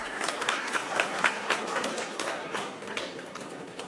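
Audience applauding: many overlapping hand claps that thin out and fade near the end.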